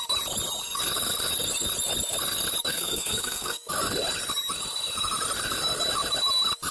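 Dremel rotary tool with a grinding tip running at a high-pitched whine and grinding against the edge of a rusty steel Toro Recycler mower blade, sharpening it. It cuts out briefly twice, just before halfway and near the end.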